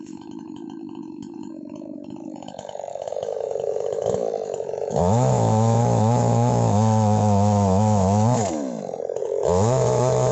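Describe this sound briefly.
Two-stroke chainsaw idling.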